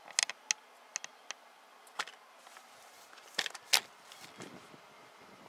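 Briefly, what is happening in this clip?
Short, sharp metallic clicks and clinks.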